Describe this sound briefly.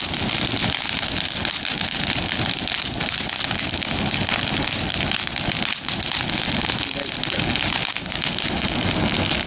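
Bonfire of freshly pruned olive branches burning in tall flames, the leafy twigs crackling densely and continuously.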